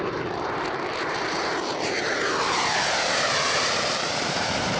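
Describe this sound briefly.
F-22 Raptor jet engines running hard as the jet climbs away, the noise sweeping downward in pitch like a phasing whoosh. The high end fades as it recedes.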